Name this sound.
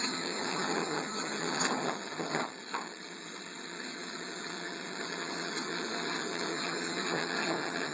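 chainsaw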